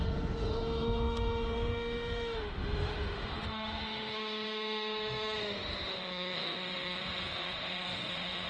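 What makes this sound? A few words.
RC plane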